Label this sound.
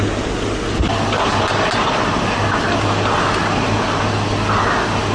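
spoon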